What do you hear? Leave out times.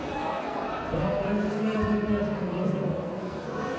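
Indistinct voices of coaches and spectators echoing in a large sports hall, with a few short thuds of fighters on the mats.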